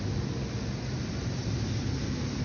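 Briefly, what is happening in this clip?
Steady low rumble and hum of motor traffic.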